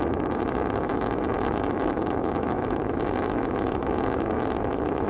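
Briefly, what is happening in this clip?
SpaceX Raptor 2 methane-fuelled rocket engine firing on a test stand during a static test: a loud, steady, unbroken noise that holds the same level throughout.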